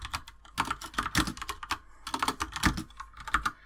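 Computer keyboard typing: a quick, irregular run of keystrokes.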